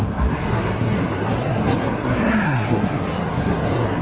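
Colorado River whitewater rushing and spraying around a rowing raft, with wind buffeting a GoPro's microphone: a loud, steady noise.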